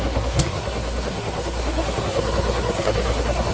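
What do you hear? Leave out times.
Heavy industrial machinery running steadily, with a dense fast mechanical clatter over an even, pulsing low throb.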